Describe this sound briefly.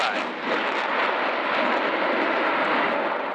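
Dassault Rafale's twin Snecma M88-2 jet engines, loud and steady through a low display pass.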